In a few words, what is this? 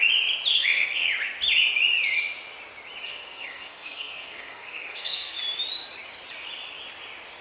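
bird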